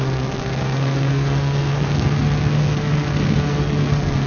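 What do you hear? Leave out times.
Open-wheel formula race car's engine, heard from the cockpit.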